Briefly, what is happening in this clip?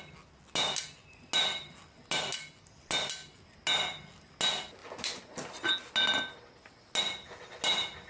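Hand hammer forging a red-hot steel knife blade on an anvil.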